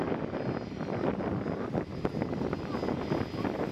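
A business jet's engines running steadily at low taxi power: a continuous rumbling rush with a faint high turbine whine above it.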